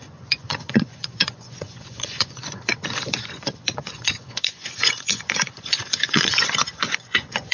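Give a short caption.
Pieces of broken terracotta tile and stones clinking and clacking against each other as they are set down and shifted by hand, many sharp clinks in uneven clusters.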